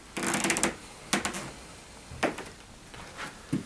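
Light handling noises: a short rattle about half a second in, then a few scattered sharp clicks.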